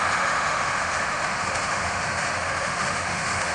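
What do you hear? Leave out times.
Ford 7840 tractor's diesel engine working steadily under load as it pulls a Vicon MP800 big square baler.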